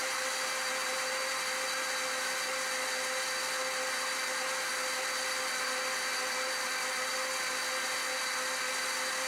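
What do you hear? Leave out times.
Countertop blender with a glass jar running steadily, puréeing hot butternut squash soup: a steady motor whine over an even rushing noise.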